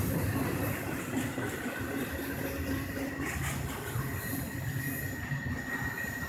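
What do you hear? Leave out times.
Double-stack intermodal container train rolling past at close range, its steel wheels running loud and steady on the rails.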